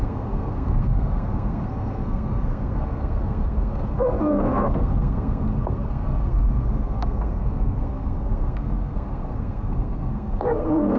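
Car cabin on a wet road: steady engine and tyre rumble, with the windshield wipers sweeping over the rain-wet glass about every six seconds. Each sweep is a brief rubbing groan from the wiper blade on the windshield, around four seconds in and again near the end.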